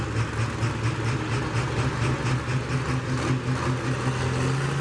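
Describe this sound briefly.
Super modified pulling truck's engine idling hitched to the pulling sled, with a heavy, uneven pulsing beat.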